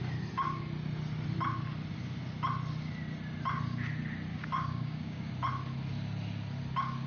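Honda Brio's engine idling steadily just after being started remotely with a keyless push-start remote. Over it, a dog barks sharply about once a second.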